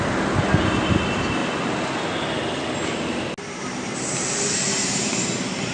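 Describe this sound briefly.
Wind buffeting a phone's microphone.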